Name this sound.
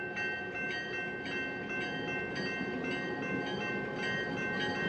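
crossing bell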